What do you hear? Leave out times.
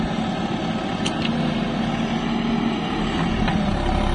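Diesel engine of a JCB 3DX backhoe loader running under load as the machine works its way up a dirt slope.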